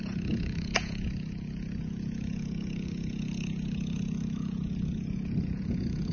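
Steady low engine drone, with one sharp click about half a second in.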